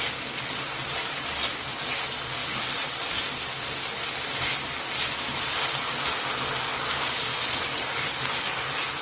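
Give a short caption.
Diced potatoes and chopped onion frying in oil in a shallow tagine pan: a steady sizzle with fine crackle throughout.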